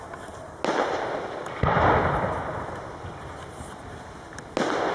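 Aerial firework shells bursting: three sharp bangs, about a second in, about two seconds in and near the end, each followed by a long rolling echo that fades away.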